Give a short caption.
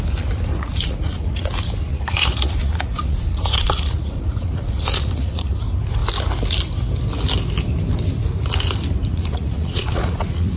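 Sulcata tortoises biting and crunching chopped grass, leaves and green stems: an irregular run of crisp crunches and snaps over a low steady hum.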